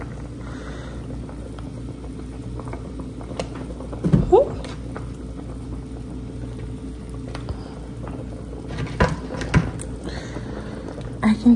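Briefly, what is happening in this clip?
A pot of pepper soup with catfish boiling on the stove: a faint, steady bubbling.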